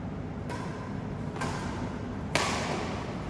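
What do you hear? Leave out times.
Badminton rackets striking a shuttlecock during a rally: a few sharp cracks.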